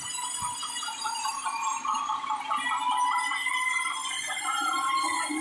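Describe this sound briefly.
Sawmill band saw cutting lengthwise through a large log, its blade giving a steady, high-pitched metallic ringing whine.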